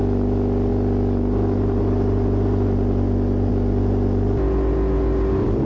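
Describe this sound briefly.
Honda Civic Type R FL5's turbocharged 2.0-litre four-cylinder through a freshly installed AWE Touring cat-back exhaust.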